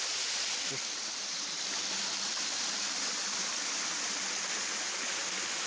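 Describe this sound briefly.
Forest stream rushing over rock ledges in a small cascade: a steady rush of falling water.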